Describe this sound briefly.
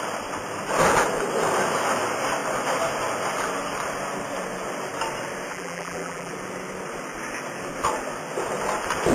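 Komatsu hydraulic excavator running steadily as it tears into a building, with several crashes of falling rubble.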